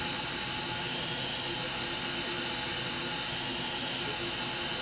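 Hot air rework station blowing a steady hiss of hot air onto a laptop motherboard MOSFET to melt its solder for removal.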